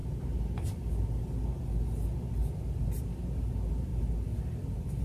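Steady low background rumble through a pause in speech, with a faint click about half a second in.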